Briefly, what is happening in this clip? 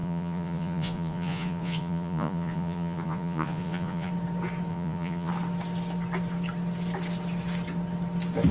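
Close-miked eating sounds of shrimp eaten by hand: shells being peeled, chewing, and lip smacks as fingers are sucked, heard as many small wet clicks over a steady low hum.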